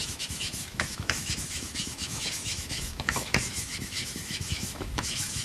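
Chalk writing in cursive on a chalkboard: faint scratching strokes, with a few sharp ticks where the chalk strikes the board.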